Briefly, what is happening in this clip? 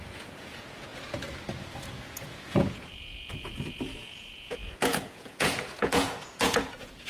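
Irregular sharp knocks and chops of bamboo and wood being cut, tamped and fitted together, loud and close, over background insect chirping.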